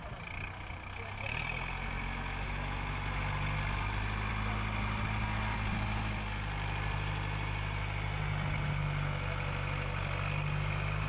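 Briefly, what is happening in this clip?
Kubota MU4501 tractor's four-cylinder diesel engine running steadily under load while pulling a mounted plough through sandy soil.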